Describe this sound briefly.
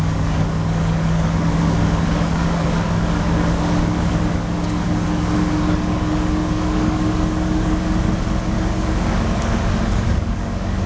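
1962 Chevrolet stepside pickup cruising at steady highway speed, heard inside the cab: a continuous engine drone mixed with road noise.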